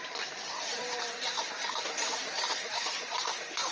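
Metal ladle knocking and scraping against a wok during stir-frying, several sharp clanks over a steady sizzle of food frying in hot oil.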